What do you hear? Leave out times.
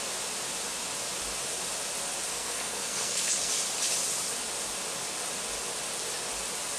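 Beef strips sizzling steadily in a hot skillet on a gas stove.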